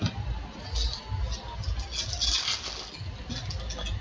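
Baseball trading cards being handled and flicked through by hand on a tabletop: faint papery rustling and light card-edge clicks, busiest from about one to three seconds in.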